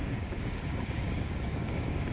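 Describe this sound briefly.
Steady, loud wind noise from air rushing over the microphone of a camera riding on a road bike at race speed.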